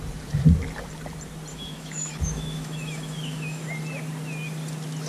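Small birds chirping, a series of short sliding calls, over a low steady hum, with a couple of dull knocks in the first few seconds.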